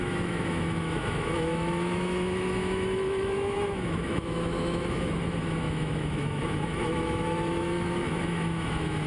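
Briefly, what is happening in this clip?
Motorcycle engine heard from a camera on the bike, its revs rising and falling with throttle and gear changes.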